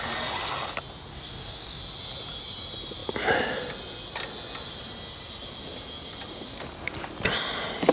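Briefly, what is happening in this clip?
A bird cooing.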